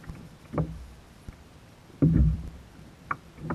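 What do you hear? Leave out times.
Irregular knocks and bumps on a plastic fishing kayak's hull as a caught fish is handled aboard.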